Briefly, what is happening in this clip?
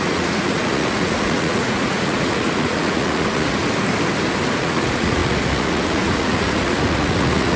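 Wind blowing across the microphone: a steady hiss with low rumbling gusts.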